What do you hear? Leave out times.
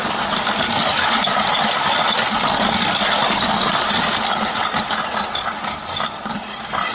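A LEGO toy train's small electric motor whirring steadily as it runs, with the plastic wheels clicking over the track.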